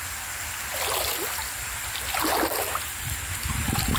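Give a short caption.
Water sloshing as a person wades through a shallow stream.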